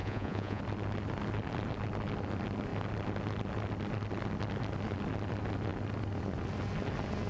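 DJI Phantom 2 quadcopter's motors and propellers running in flight, heard from the GoPro mounted on it: a loud, steady hum with wind noise on the microphone.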